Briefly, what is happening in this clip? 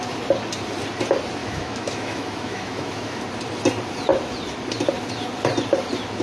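Hands squeezing and mixing milk-soaked bread into a soft dough in a steel bowl: irregular short squelches and knocks over a steady hiss.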